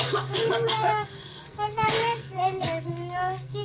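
A woman coughing, put-on coughs as the pretend-sick patient in a children's doctor game: one short burst right at the start and another about two seconds in, with a small child's voice between them.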